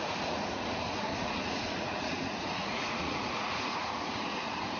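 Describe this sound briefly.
Steady engine noise holding an even level throughout, with no rhythm or breaks.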